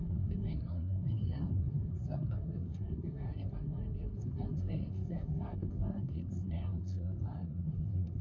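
Steady low rumble of a car's engine and tyres heard from inside the cabin while driving, with a woman's voice talking over it.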